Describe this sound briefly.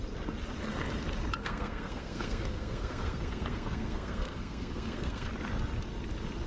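A mountain biker panting hard.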